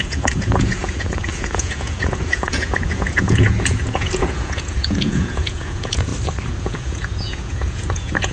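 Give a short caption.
A cat eating from a plate, licking up sour cream with quick, faint, wet mouth clicks and chewing.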